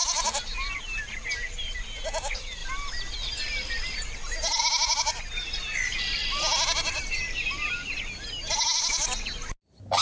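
Goats bleating: four loud bleats a few seconds apart, with fainter bleats and small chirps between them. About nine and a half seconds in, the sound cuts to a different run of short animal calls.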